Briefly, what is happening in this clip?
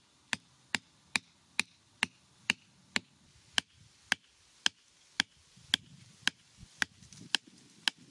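A wooden stake being pounded into the dirt with a heavy chopping knife.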